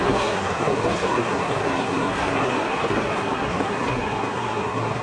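Passenger coaches of a departing train rolling past at low speed: a steady rumble of wheels on rail, with a few faint clicks about a second in.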